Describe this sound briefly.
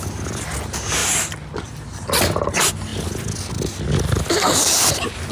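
Dogs grunting and snuffling in low rumbling breaths.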